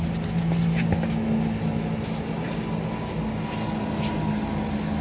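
Scattered ball kicks and shoe scuffs on artificial turf during a five-a-side football game, as short sharp knocks over a steady low hum.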